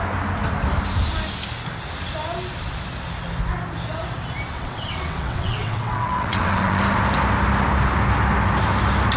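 Outdoor ambience: a steady hiss with a few faint bird chirps, then, from about two-thirds of the way in, a louder steady rush of road traffic.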